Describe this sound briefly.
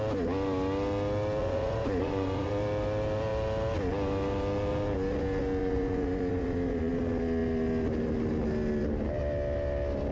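Motorcycle engine at high, steady revs.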